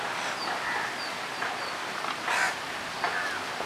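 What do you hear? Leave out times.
Birds calling now and then: short calls scattered through, over a steady outdoor background hiss.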